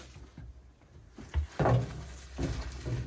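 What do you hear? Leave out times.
Work sounds of clanks, knocks and rustling, over a low steady engine hum that cuts in and out.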